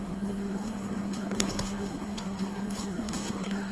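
Footsteps on a concrete plaza, a scatter of short sharp taps, over a steady low hum.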